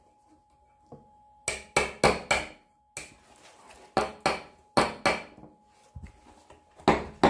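Red plastic toy hammer striking a toy chisel held against a plaster dinosaur excavation block: about a dozen sharp taps in quick bunches of two to four, with short pauses between bunches.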